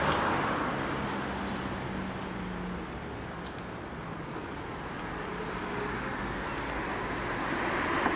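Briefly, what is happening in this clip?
Road traffic noise.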